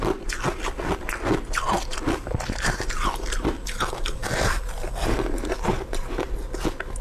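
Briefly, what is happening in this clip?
Close-miked biting and chewing of powdery frozen ice: a dense, continuous run of soft, crisp crunches as mouthfuls are bitten off and chewed.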